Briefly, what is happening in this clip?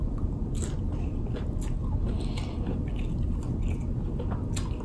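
A man biting into and chewing a crunchy Doritos Locos taco shell, with many short crisp crunches scattered throughout over a steady low background hum.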